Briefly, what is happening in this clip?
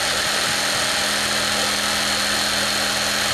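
King Canada electric jigsaw starting abruptly and running steadily at full speed, its blade cutting a sheet of plexiglass.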